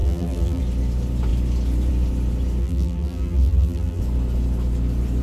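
A steady low machinery hum.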